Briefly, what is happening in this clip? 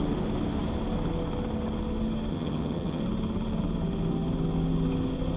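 Seahawk navy helicopter hovering low with a slung cargo net: steady rotor and engine noise with wind.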